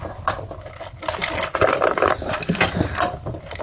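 Winding key of a 75-round AK drum magazine being turned to put tension on the feed spring, its ratchet giving a run of irregular clicks.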